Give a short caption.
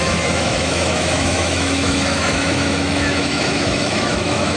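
Street traffic with a diesel tractor-trailer tanker truck, an Isuzu Giga cab, passing close by, its engine running steadily under the general hum of cars and motorcycles.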